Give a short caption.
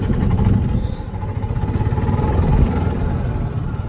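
Golf cart running along: a steady low rumble with a faint steady whine over it.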